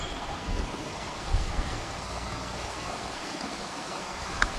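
Steady outdoor rushing noise with a low rumble underneath, swelling briefly about one and a half seconds in, and a few faint clicks near the end.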